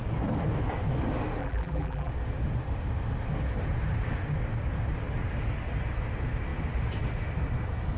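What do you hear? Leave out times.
Passenger train running along the track: a steady, loud low rumble of wheels on rails with scattered clicks and a brief faint high squeal.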